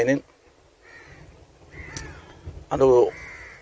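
Crows cawing faintly in the background, several short calls, between brief stretches of a man's speech.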